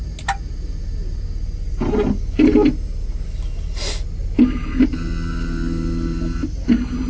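Computerized key-cutting machine cutting a 2008 Toyota Camry key blank by code: a steady motor hum, with short mechanical whirring runs as the carriage moves and a steady pitched whine for about a second and a half past the middle.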